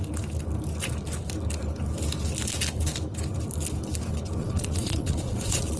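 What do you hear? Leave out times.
Fingers peeling dry, papery skins off garlic cloves: irregular light crackling and rustling.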